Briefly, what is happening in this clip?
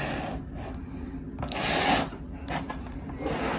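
A shrink-wrapped cardboard router box handled and turned on a desk.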